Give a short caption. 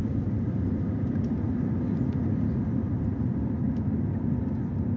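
Cabin noise of an Airbus A320 taking off: the engines at takeoff power give a steady, loud rumble through the takeoff roll and lift-off.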